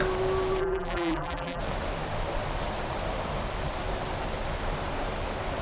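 Steady hiss and low rumble of a gain-boosted 1951 field recording, with a single held tone that ends about a second in.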